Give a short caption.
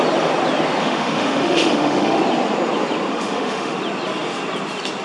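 Outdoor ambience: a steady noisy background with short bird chirps scattered through it.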